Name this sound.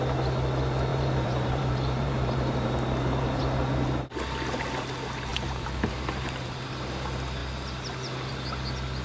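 hum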